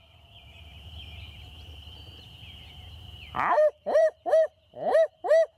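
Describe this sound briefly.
A man hooting an imitation of a barred owl with his own voice as a turkey locator call, meant to make roosted gobblers answer.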